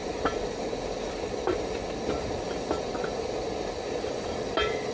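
Wooden spatula stirring and pressing thick ugali in a stainless steel saucepan, knocking against the pan's side about six times so the pan rings briefly; the loudest knocks come at the start and about four and a half seconds in. A steady hiss runs underneath.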